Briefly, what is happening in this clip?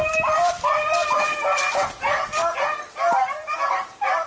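A pack of beagles baying on a rabbit's trail, several hounds giving tongue in quick overlapping cries.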